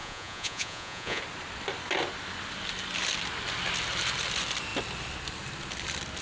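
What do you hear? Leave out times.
A kitchen knife clicking and tapping against a stainless steel tray as fruit is sliced, with a few louder knocks and a stretch of plastic bag rustling as the slices are bagged, over a low steady background hum.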